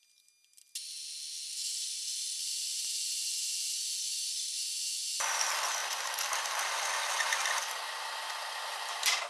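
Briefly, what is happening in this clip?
Hole saw in a milling machine cutting through rectangular steel tubing.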